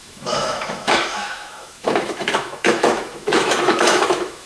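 Things being moved and handled while searching for something: a run of rustles and scrapes with several sharp clicks and knocks, in separate bursts.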